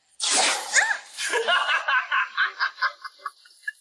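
A man laughing maniacally: a sharp breathy burst about half a second in, then a rapid string of short "ha" laughs, about five a second, fading near the end.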